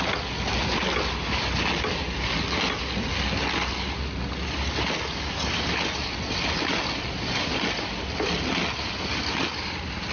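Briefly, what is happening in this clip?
Frozen fruit ice cream being scraped off a spinning ice cream roller drum.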